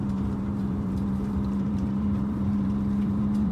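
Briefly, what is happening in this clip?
Vintage Silversides bus engine heard from the driver's seat while driving, a steady drone that slowly rises in pitch as the bus gathers speed.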